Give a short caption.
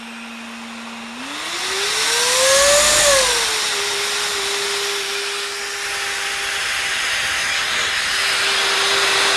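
Electric supercharger on a test bench, driven by an LMT 3080 motor on an MGM 30 kW controller, running with a steady motor whine whose pitch steps up and down as it is throttled.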